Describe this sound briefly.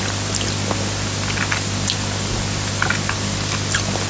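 Wet mouth clicks and lip smacks of a person tasting a mouthful of beer.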